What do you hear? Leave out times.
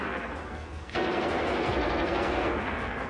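MG42 machine gun firing long bursts at a very high rate of fire, with short pauses between them.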